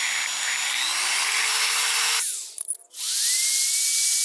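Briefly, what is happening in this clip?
Electric drill spinning a wire brush against rusty steel jack arms: a motor whine with the hissing scrub of the wire bristles on the metal.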